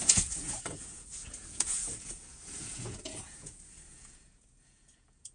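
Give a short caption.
Handling noise as a dogfish is unhooked in a small boat: irregular rustling, scraping and clicking, with a few heavy knocks.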